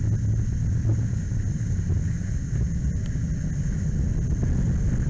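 Steady, loud low roar of fire hose lines flowing water onto a large fuel fire, heard close up on the hose line.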